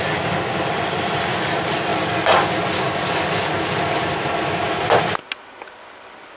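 Thin pork slices sizzling steadily in canola oil in a frying pan, with two sharp knocks along the way. The sizzle cuts off abruptly about five seconds in, leaving quiet room tone.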